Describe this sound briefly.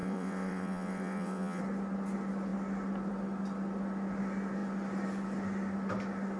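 Steady low electrical hum, like a fan or appliance running.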